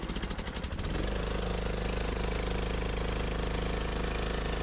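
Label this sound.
lawn mower engine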